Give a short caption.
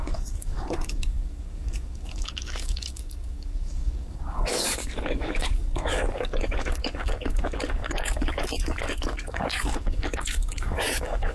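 Close-miked chewing and wet mouth clicks of a person eating sticky millet zongzi.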